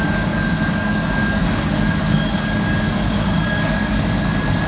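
Steady background drone of a commercial kitchen's fans and machinery: a low hum with a thin, steady high whine over it.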